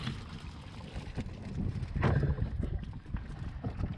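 Live spot prawns being shaken out of a prawn trap onto a rowboat's floor: irregular knocks and rustling, with one louder knock about two seconds in, over a low rumble of wind on the microphone.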